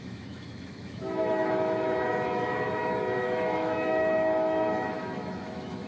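A steady horn blast, starting about a second in and held for about four seconds, over constant background noise.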